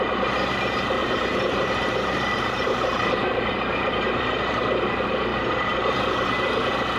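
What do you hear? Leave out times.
A heavy engine running steadily: a continuous machine drone with several held whines that do not change in pitch or level.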